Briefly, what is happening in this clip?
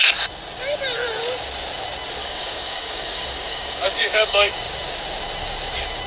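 Railway rotary snowplow at work, a faint steady rush of its blower throwing snow.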